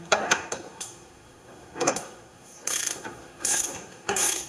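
Hand ratchet clicking as it turns the forcing screw of a tie rod end puller, in a series of short strokes under a second apart, tightening the puller to press the tie rod end stud out of the steering knuckle.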